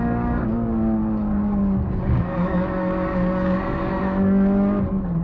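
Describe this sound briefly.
Renault Clio Sport rally car's four-cylinder engine pulled hard, heard from inside the cabin. The revs climb steadily and drop at each gear change, several times, with brief lifts for corners.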